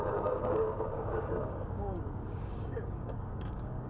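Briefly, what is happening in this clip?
Steady road and engine drone inside a moving vehicle's cab.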